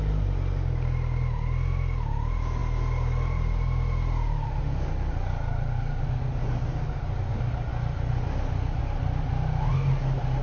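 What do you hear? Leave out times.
Motorcycle engine running at low speed with a loud exhaust while the bike rolls slowly.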